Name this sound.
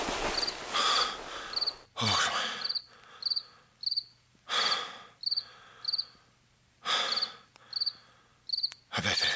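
cricket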